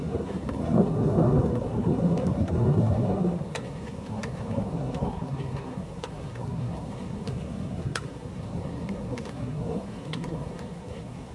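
Rolling thunder from a thunderstorm, loudest over the first few seconds and then slowly dying away. Scattered raindrops tick close by.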